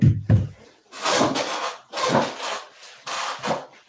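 A few heavy knocks in quick succession, then three separate stretches of rubbing or scraping, each about half a second to a second long.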